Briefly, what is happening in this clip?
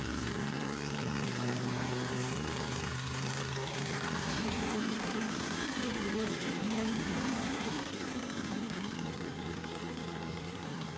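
Monster truck engine running hard at high revs.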